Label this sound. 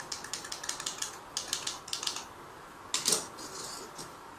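circuit board handling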